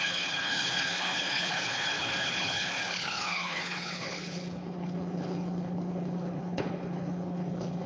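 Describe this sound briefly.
Makita electric rotary polisher with a polishing pad buffing a solid surface countertop to a gloss, a steady motor whine.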